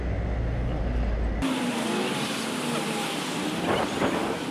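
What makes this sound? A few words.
street traffic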